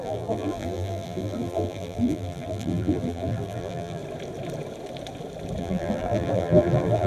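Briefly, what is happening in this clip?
Underwater sound of a diver breathing.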